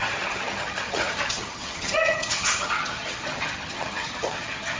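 A dog whimpers once, a short high whine about two seconds in, with a few sharp clicks around it.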